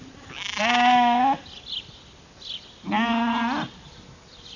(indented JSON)
{
  "title": "marnach, farmstead with sheeps",
  "date": "2011-09-13 18:03:00",
  "description": "On the backyard of a small farmstead. A small group of sheeps standing close together blaaing plus the sound of the vivid sparrows from a tree bush nearby.\nMarnach, Bauernhof mit Schafen\nAuf dem Hinterhof eines kleinen Bauernhofes. Eine kleine Gruppe von Schafen steht eng beieinander und blökt, sowie das Geräusch von den lebhaften Spatzen auf einem Baum in der Nähe.\nMarnach, ferme avec moutons\nDans la cour d’une petite ferme. Un petit groupe compact de moutons bêlant, plus le son de moineaux agités dans un arbre proche.",
  "latitude": "50.05",
  "longitude": "6.06",
  "altitude": "521",
  "timezone": "Europe/Luxembourg"
}